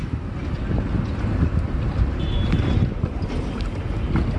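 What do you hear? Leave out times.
Wind buffeting an outdoor microphone: a continuous, uneven low rumble that rises and falls.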